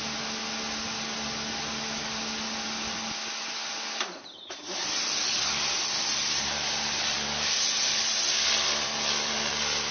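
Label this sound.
pressure washer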